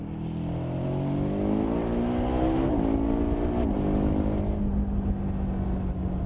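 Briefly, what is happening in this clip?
KTM 1290 Super Adventure R's 1301 cc V-twin running under steady throttle at road speed.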